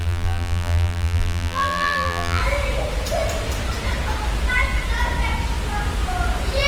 Bürknerstr., Neukölln, Berlin - Hinterhof, backyard, wind, ambience
Berlin, Bürknerstr., Hinterhof, narrow yard with two high trees, fresh wind and domestic sounds from open windows.
(SD702, DPA4060)